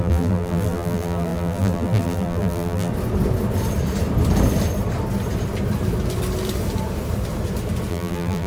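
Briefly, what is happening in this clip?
Isuzu Erga city bus under way, heard from inside the cabin: steady engine and road noise.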